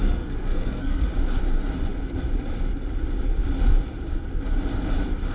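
Wind buffeting a body-worn camera's microphone during a downhill run on a groomed ski slope: a steady, loud rumble with a hiss of sliding on packed snow.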